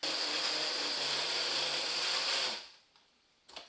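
Countertop blender running at high speed for about two and a half seconds, grinding dried gingerbread crumbs into a fine powder, then cutting off suddenly. A couple of light clicks follow near the end.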